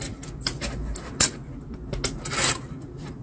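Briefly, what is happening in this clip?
Plastic toy train track pieces clicking and tapping as they are fitted together and set down on a tiled floor, in irregular sharp clicks.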